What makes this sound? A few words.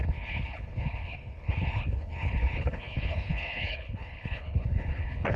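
bird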